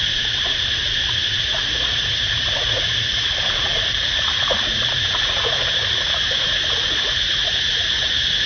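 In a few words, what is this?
insects, water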